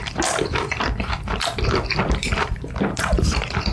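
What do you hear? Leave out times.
A person chewing and biting food close to the microphone: a run of irregular crunching and mouth clicks.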